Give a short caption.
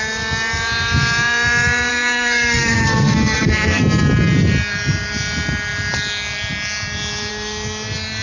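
RC model airplane engine buzzing overhead, its pitch sliding down and back up as the plane passes and changes throttle. Gusts of wind rumble on the microphone several times.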